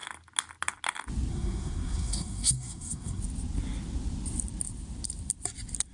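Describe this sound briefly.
Small firework stars clicking and clattering as they drop into paper shell hemispheres.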